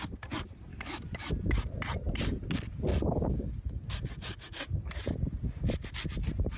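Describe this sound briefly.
A steel hoof rasp filing a horse's hoof during a trim, in rapid repeated scraping strokes across the hoof wall and sole.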